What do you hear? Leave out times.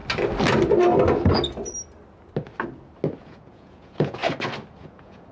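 A heavy bank safe being worked open: a string of separate knocks, clicks and footsteps on a wooden floor.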